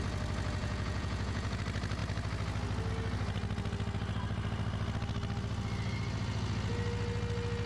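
Small tractor's engine running steadily under way, a fast even chugging close to its upright exhaust pipe.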